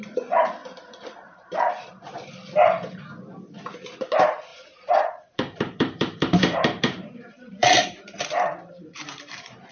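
A dog barking in short, repeated barks. From about halfway through there are quick clicks and knocks, the loudest just before the eighth second.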